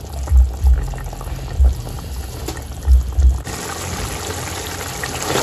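A pot of lamb curry boiling, with a few dull low thumps. About three and a half seconds in it gives way to a spatula stirring through the thickened curry, louder for a moment near the end.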